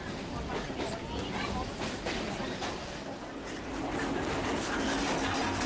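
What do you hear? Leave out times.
Running noise inside a moving passenger railway coach: steady rumble and rattle of the car body with wheels clattering over the rails.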